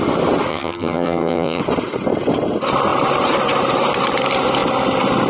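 JCB 3DX backhoe loader's diesel engine running under load as the front bucket pushes cut brush. About halfway through, the engine note turns clearer and more pitched, with short cracks over it.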